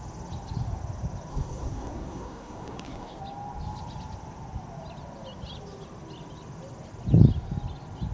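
Eurasian tree sparrows chirping, with short, scattered high calls. A faint siren-like tone rises and then slowly falls in pitch in the middle, and a low rumble swells near the end.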